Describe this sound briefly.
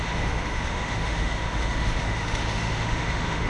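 A plane's motor and propeller running steadily in flight, heard from a camera mounted on the plane: an even, high whine over a heavy rush of wind noise.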